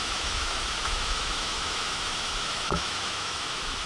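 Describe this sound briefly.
Steady outdoor background hiss.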